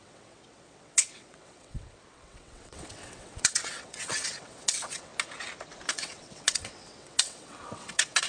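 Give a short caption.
Wooden sticks clacking against each other in stick-fighting sparring: irregular sharp knocks, often in quick flurries of several strikes.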